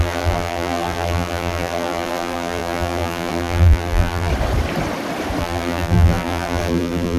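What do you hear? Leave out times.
Shallow river rushing steadily over rocks and small rapids, with a few short low thumps of wind hitting the microphone.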